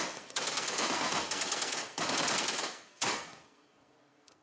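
Belt-fed machine gun firing several rapid bursts of automatic fire with brief pauses between them, ending with a short burst a little after three seconds in.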